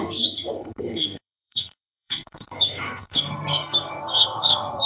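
Baby chicks peeping steadily in a brooder: a mixed flock including Leghorn and laced Wyandotte chicks, giving many short, high, falling peeps, several a second. The peeping breaks off for about a second, starting about one and a half seconds in.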